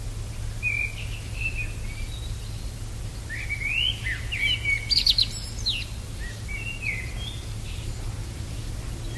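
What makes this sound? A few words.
bird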